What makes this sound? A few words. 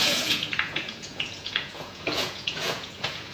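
frying pan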